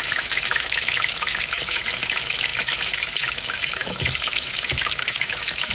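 Battered cod fillets frying in hot oil in a cast-iron skillet: a steady, dense crackling sizzle.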